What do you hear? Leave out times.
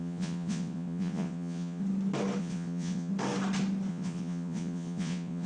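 Hollow knocks and clacks of PVC pipes and fittings being handled and pushed together.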